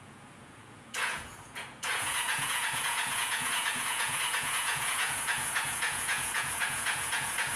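Kawasaki quad's engine starting: two short bursts about a second in, then it catches about two seconds in and keeps running with a loud, fast, even pulse.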